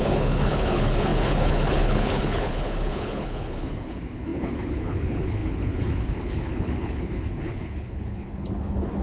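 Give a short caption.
Train running.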